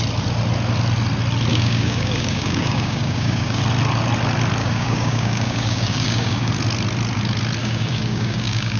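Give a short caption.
Rolls-Royce Merlin V12 piston engines of taxiing Supermarine Spitfires.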